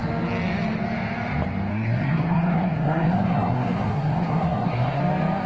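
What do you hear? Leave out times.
Several race car engines revving on a dirt circuit, their pitch rising and falling over one another as the cars accelerate and slow.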